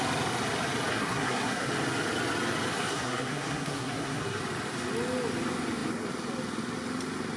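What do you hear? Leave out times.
Steady outdoor background noise, an even low rumble like distant road traffic.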